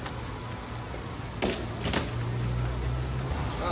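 Low, steady rumble of a motor vehicle that swells about two and a half seconds in and cuts off abruptly just before the end. Two sharp clicks come near the middle.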